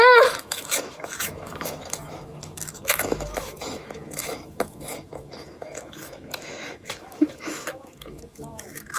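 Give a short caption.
Cheetos corn snacks being chewed close to the microphone: scattered small crunches and clicks.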